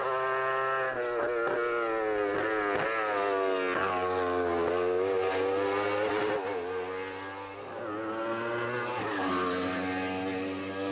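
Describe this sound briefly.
Wolf Thunder sports prototype's racing engine revving hard through the gears on a hill climb. Its pitch climbs again and again and drops back at each upshift.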